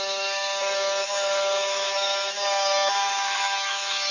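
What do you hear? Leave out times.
AEG corded jigsaw cutting a circle through pine boards, its motor whining steadily as the blade saws through the wood, the pitch and tone shifting a few times as the cut curves round.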